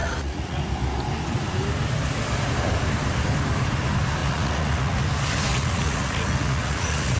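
Mercedes-AMG S63 Cabriolet's twin-turbo V8 running with a steady, deep low rumble, mixed with street traffic; it cuts off suddenly near the end.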